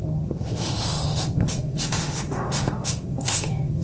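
A pen writing on lined notebook paper: a faint series of short strokes as a bracketed algebra expression is written out by hand.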